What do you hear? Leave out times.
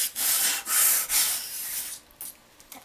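A person breathing out in loud hissing huffs close to the microphone, a string of separate breaths with short gaps between them.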